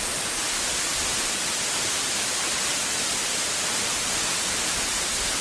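Waterfall pouring close by: a loud, steady, even rush of falling water.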